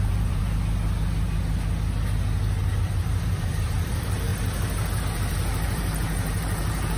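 1986 Ford F-150's engine idling steadily, running again after sitting unused for fifteen years.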